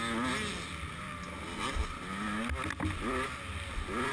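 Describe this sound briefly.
KTM SX125 125cc two-stroke motocross engine at race speed, its pitch rising and falling again and again as the rider revs and shifts, with low buffeting and occasional knocks from the bumpy track.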